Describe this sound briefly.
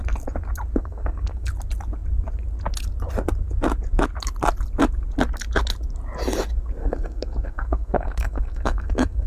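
Close-miked eating: a person biting and chewing braised pork belly and rice, wet chewing with many short sharp mouth clicks and smacks. A steady low hum runs underneath.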